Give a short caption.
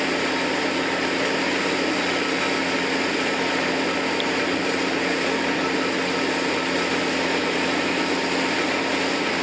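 Tractor-driven GROWI three-point PTO slurry mixer running at a steady speed while stirring slurry in an open pit: a constant engine-and-drive drone at one unchanging pitch.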